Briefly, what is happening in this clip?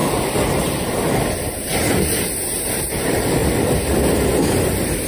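Wind buffeting the phone's microphone over surf breaking against rocks: a steady, rumbling rush of noise.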